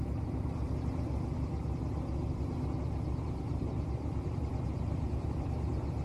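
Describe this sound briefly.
Airboat's engine and large air propeller running steadily and loudly while the boat travels across the marsh.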